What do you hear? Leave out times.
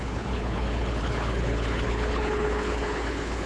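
Road traffic: motor vehicles running and passing, with a steady engine rumble.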